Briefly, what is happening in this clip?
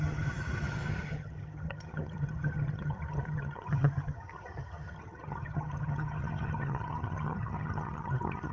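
Scuba breathing through a regulator underwater.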